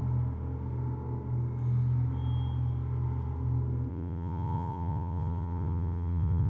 Soundwalk through the Menil Collection's west wing, housing their 'Silence' exhibition. Shoulder strap clicking, security hassle for touching a volume slider on a phone handset that was an interactive part of the exhibit, broken foot hobble, creaky floors
Binaural, CA14omnis > DR100 MK2
TX, USA